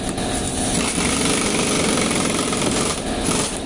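Pneumatic impact wrench running with a fast hammering rattle, used to drive a bead breaker to push a tractor tyre's bead off its rusted rim.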